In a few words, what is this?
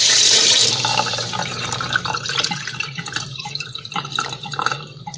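water tap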